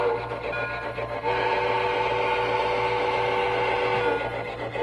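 Horn of a DCC sound-equipped model diesel locomotive, a multi-note chord, sounding in several blasts: one ending just after the start, a long one of about three seconds in the middle, and a short one near the end. A steady low hum runs underneath.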